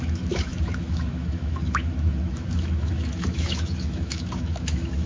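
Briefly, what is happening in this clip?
Water dripping and trickling in scattered, irregular small drops from freshly washed greens being soaked in salted water, over a steady low hum.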